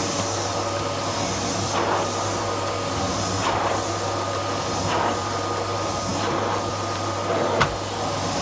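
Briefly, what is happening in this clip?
Philips 3000 Series bagged canister vacuum cleaner running on its highest power setting with a steady motor hum and whine.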